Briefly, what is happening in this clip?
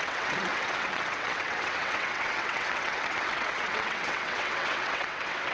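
Audience clapping steadily, a dense crowd applause.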